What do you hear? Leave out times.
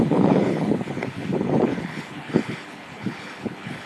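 Wind buffeting the microphone in irregular gusts.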